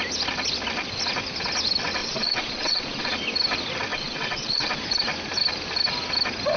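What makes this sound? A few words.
cricket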